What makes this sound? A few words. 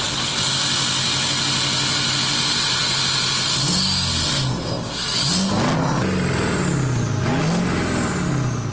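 diesel engine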